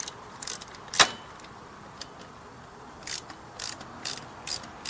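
Small ratchet wrench clicking in short, irregular runs as the bolts on a motorcycle's oil filter cover are loosened, with one louder, sharper click about a second in.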